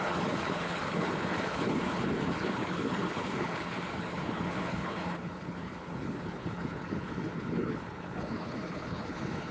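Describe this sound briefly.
Kubota DC-105X rice combine harvester at work: its diesel engine runs steadily under load along with the cutting and threshing machinery.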